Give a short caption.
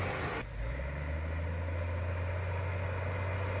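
Komatsu D53P bulldozer's diesel engine running steadily with a low, loud drone.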